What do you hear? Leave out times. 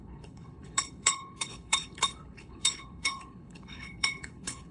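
A metal spoon clinking and scraping against a ceramic bowl while the last of the noodle soup is scooped out.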